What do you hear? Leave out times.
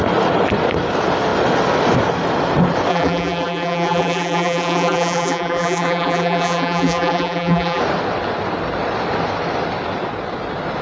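Steady rushing noise inside a car cabin.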